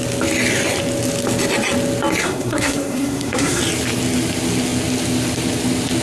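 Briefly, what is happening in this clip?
Beaten eggs sizzling in a hot, oiled cast-iron skillet as a wooden spatula stirs and scrapes them.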